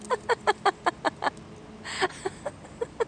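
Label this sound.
laughter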